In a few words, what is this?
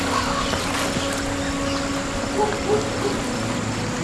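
music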